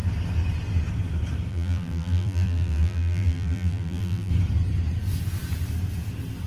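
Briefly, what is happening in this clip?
Double-stack intermodal container train rolling past.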